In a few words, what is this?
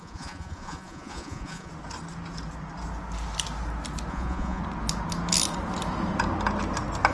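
ratchet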